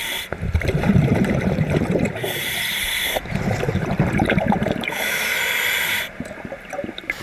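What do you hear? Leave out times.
A diver breathing through a scuba regulator underwater.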